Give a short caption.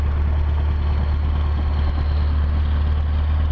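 Scania R500's V8 diesel engine heard from inside the cab, pulling the truck along at low revs with about 25 tonnes of gravel aboard.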